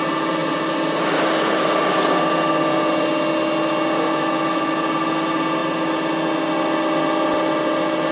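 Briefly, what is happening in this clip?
CNC milling machine spindle running at a steady speed.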